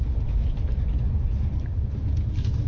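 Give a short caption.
Passenger train running, a steady low rumble heard from inside the coach.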